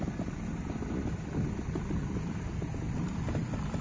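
Trials motorcycle engine running at low revs, with a steady low pulsing, as the bike rolls down a steep dirt slope.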